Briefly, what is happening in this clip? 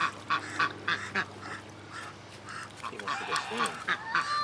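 Ducks quacking.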